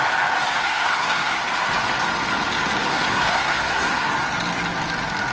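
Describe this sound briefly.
Marx 999 tinplate toy steam locomotive and tin-litho cars running on old original Marx tin track: a steady clattering rumble from the motor and wheels with a faint whine.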